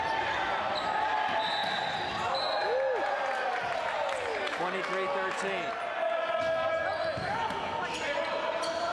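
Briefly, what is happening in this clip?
Volleyball rally in a gymnasium: players shouting and calling to each other over crowd voices, with sharp hits and bounces of the ball.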